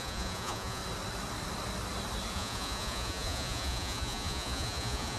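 Water draining down through a shut-down cooling tower's fill and raining into the basin: a steady hiss of falling water, with a faint steady high tone over it. The pumps are off, and this drain-down is what raises the basin level to the overflow.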